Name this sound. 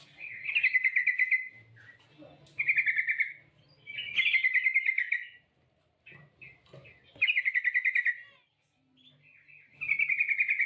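bulbul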